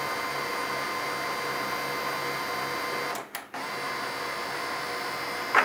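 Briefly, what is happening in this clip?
HP LaserJet P1606dn laser printer working through a print job.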